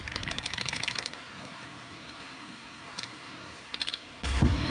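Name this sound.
ratchet wrench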